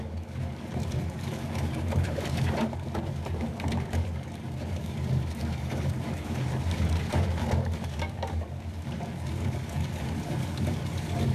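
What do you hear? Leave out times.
Industrial shaft shredder running, its rotating cutter shafts chewing through black rubber ring fittings: a steady low motor and gearbox hum under dense, irregular cracking and crunching.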